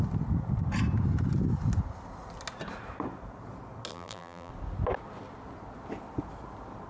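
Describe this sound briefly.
Flat screwdriver prying the rubber glazing seals out of an aluminium window sash.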